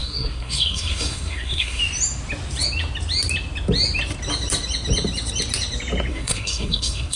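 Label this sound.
bean snapping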